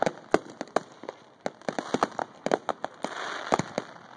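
Consumer fireworks going off all around: many sharp cracks and pops at an uneven pace, from crackling aerial bursts and mortars. A stretch of hissing rush comes about three seconds in.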